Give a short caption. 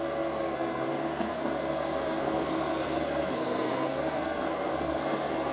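Timberpro TF840B forwarder running steadily under load as its crane and grapple work logs.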